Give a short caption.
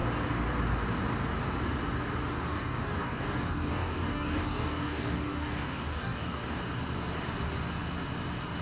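Automatic car wash heard from inside the car's cabin.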